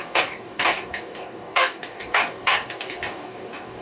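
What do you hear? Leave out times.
IMSAI 8080 front-panel paddle toggle switches clicking as they are flipped by hand.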